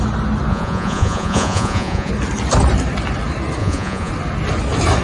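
A vehicle door slamming shut about two and a half seconds in, over the low steady hum of an idling engine, with a lighter knock near the end.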